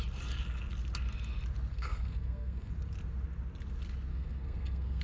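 Mouth-noise eating sounds of biting and sucking razor clam meat from the shells, with scattered short wet clicks, over a steady low rumble.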